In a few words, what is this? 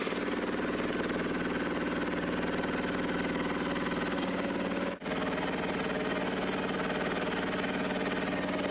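lawn mower engine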